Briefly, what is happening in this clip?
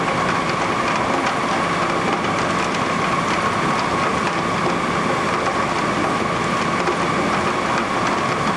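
Mango-processing line machinery running: a steady motor whine over continuous, dense clattering of the conveyor and rollers.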